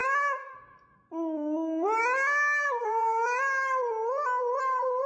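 Husky howling: one howl fades out about half a second in, then a second howl starts, rises in pitch and is held long, wavering up and down.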